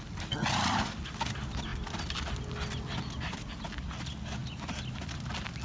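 Thoroughbred gelding trotting on sand with soft hoofbeats, and one loud, short snort about a second in. The snort is one of the nose-clearing snorts of his head-shaking syndrome.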